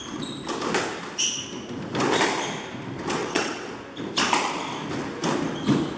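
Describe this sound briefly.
Squash rally.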